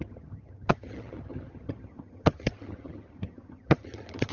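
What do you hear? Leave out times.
A 49-shot, 0.8-inch firework cake firing shot after shot.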